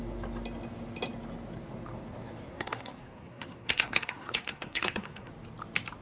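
Typing on a computer keyboard: a few scattered key clicks at first, then a quick run of keystrokes from about three and a half seconds in, with a couple more near the end.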